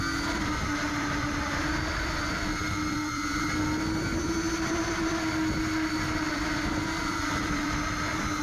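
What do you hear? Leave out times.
Brushless motors and propellers of a small quadcopter, heard from on board: a steady whine that wavers up and down in pitch as the throttle changes.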